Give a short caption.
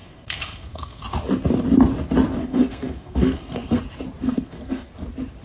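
Lumps of dry, sandy halva clay being bitten and chewed.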